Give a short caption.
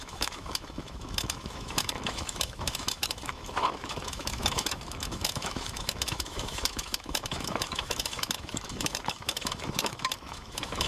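Mountain bike riding fast down a dirt forest trail: tyres running over dirt and roots, with a constant clatter of the bike rattling over bumps and a low rumble.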